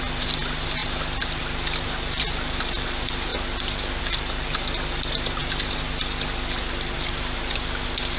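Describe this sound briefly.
Male lion lapping water.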